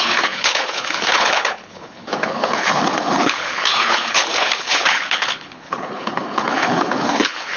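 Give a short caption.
Skateboard wheels rolling over pavement, broken again and again by sharp clacks and slaps of the board popping, landing and hitting the ground.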